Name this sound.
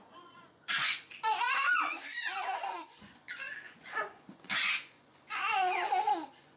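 baby laughter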